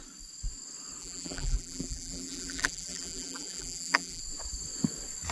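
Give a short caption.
Steady high-pitched drone of an insect chorus, with a few scattered sharp clicks.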